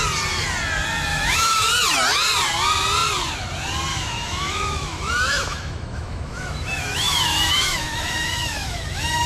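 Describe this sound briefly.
GEPRC Cinelog 35 cinewhoop FPV quadcopter flying, its motors and propellers whining and sliding up and down in pitch with the throttle.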